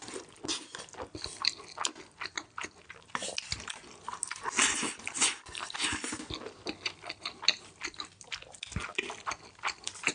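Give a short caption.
Close-miked mouth sounds of eating spicy cream-sauce fried noodles: steady wet chewing and smacking.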